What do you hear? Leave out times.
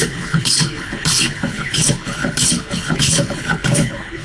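Hand saw cutting through a block of Huon Pine.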